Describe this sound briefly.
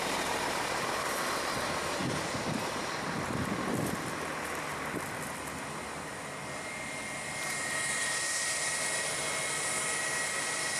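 Airbus A319's twin IAE V2500 turbofans whining over a steady jet roar as the airliner taxis.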